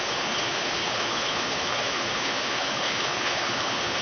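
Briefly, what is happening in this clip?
Steady drone of plastic-bag factory machinery, the film extrusion and winding lines running: a constant hiss with a low hum that fades out and back in a few times.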